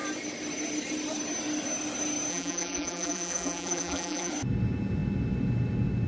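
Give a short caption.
Jet airliner engines running on the apron, a steady noise with a held whine.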